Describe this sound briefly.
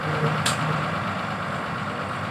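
Diesel engine of a truck-mounted borewell drilling rig running steadily.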